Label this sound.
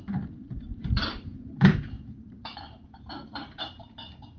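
glass jar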